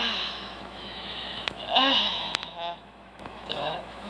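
A person's wordless breathy voice sounds: three short voiced exhalations, the loudest about two seconds in, followed by a brief croaky rattle. There are a couple of sharp clicks.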